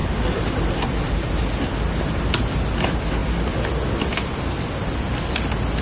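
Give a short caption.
Forest insects shrilling in a steady, high, unbroken chorus.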